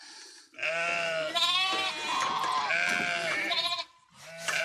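Merino sheep bleating loudly: several long, overlapping calls, with a short gap about four seconds in before another begins.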